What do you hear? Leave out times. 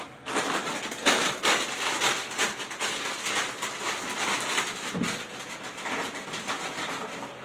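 Crinkly plastic snack bag rustling and crackling as it is shaken and handled.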